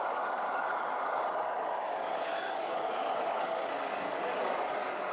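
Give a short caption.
Steady, unchanging diesel truck engine sound from a radio-controlled model truck's sound module, played through a small speaker with little bass.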